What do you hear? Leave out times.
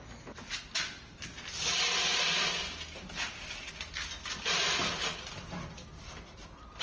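Scattered clicks and taps of plastic and glass trap parts being handled.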